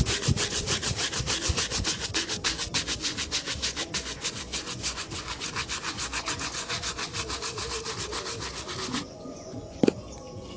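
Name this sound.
shoe brush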